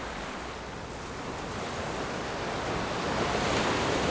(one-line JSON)
{"title": "Honeymoon Bay, Yilan - the waves", "date": "2014-07-29 16:11:00", "description": "Sound of the waves, Very hot weather, In the beach\nZoom H6+ Rode NT4", "latitude": "24.93", "longitude": "121.89", "altitude": "3", "timezone": "Asia/Taipei"}